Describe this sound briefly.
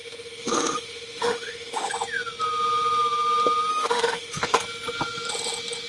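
FoxAlien Masuter Pro CNC router's stepper motors whining as the head is jogged.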